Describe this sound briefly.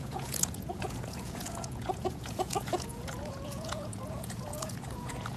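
Domestic hens clucking on and off in two spells.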